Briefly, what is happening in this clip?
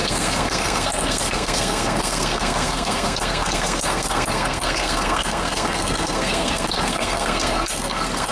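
Engine oil pouring in a steady stream from the open sump drain hole into a drain pan. A few sharp clicks come from the cap-type oil filter wrench and ratchet being worked on the filter housing.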